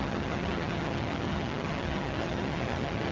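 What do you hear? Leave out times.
Lower Falls of the Yellowstone River: a large volume of water pouring over the brink, a steady, loud rush of falling water with no let-up.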